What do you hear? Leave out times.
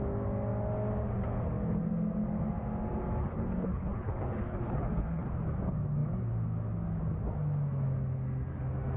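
Race-prepared 1991 Honda Accord's four-cylinder engine running hard on track. The engine note climbs as it accelerates and drops back at each gear change or braking zone, several times over.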